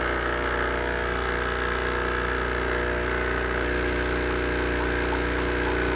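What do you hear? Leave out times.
B Coffee Co. Freshman capsule espresso machine running its pump as a steady hum, pushing water through the empty brew head into a cup. This is a first-use rinse cycle with no capsule, on the largest cup size.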